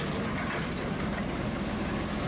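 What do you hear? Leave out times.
Automated side-loader garbage truck working a collection: its diesel engine runs loudly and steadily while the hydraulic arm lifts a wheeled trash cart and tips it into the hopper, with scattered knocks and rattles from the arm and cart.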